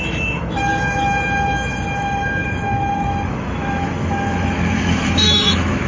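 A horn sounding one long, steady note for about four and a half seconds over the low rumble of bridge traffic, followed near the end by a brief, higher-pitched tone.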